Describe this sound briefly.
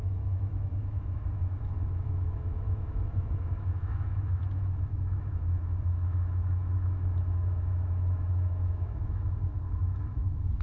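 A car driving along a highway: a steady, loud low rumble of engine and tyres on the road, with a few brief clicks now and then.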